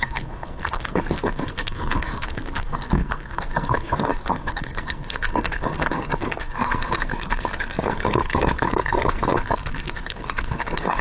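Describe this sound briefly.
French bulldog eating raw ground beef, organ meat and tripe from a bowl: steady chewing and licking.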